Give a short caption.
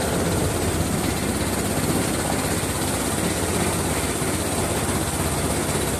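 Miniature railway class 31 locomotive running steadily along the line, heard from the cab: a constant drone of drive and wheels on rail under a steady hiss, with no change in pace.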